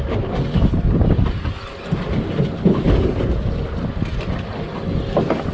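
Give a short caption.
Wind buffeting the microphone in uneven gusts over the slosh of open-sea water around a small boat.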